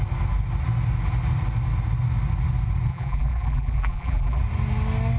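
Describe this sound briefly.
Onboard sound of a car at speed on a race track: heavy wind rumble over the microphone, with a fainter engine note underneath that climbs and drops back several times as it accelerates through the gears and slows for corners.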